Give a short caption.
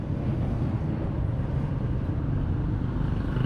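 Steady low rumble of street traffic and road noise.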